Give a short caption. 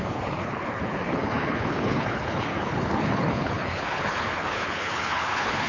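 Airbus A340-300's four CFM56 jet engines as the airliner passes low overhead on final approach.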